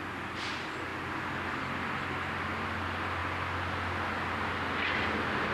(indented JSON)
{
  "title": "L'Aquila, Collemaggio - 2017-05-29 01-Collemaggio",
  "date": "2017-05-29 12:42:00",
  "latitude": "42.34",
  "longitude": "13.40",
  "altitude": "688",
  "timezone": "Europe/Rome"
}